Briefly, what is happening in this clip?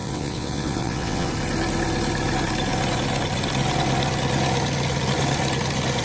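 UMS 260cc seven-cylinder radial four-stroke petrol engine turning a 34x14 propeller.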